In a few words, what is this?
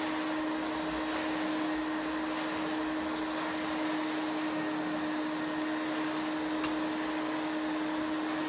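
vacuum cleaner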